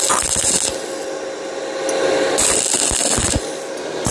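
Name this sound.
arc welder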